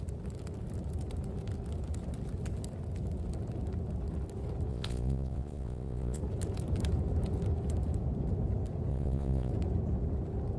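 Crackling fire ambience: scattered sharp pops and snaps over a steady low rumble of snowstorm wind, slowly swelling in level.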